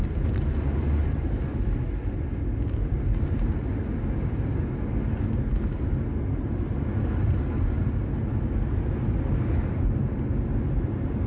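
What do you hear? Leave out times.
Steady low rumble of a moving car, tyre and engine noise, picked up by the drive recorder's microphone inside the car.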